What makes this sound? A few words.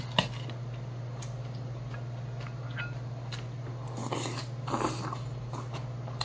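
spoon and bowl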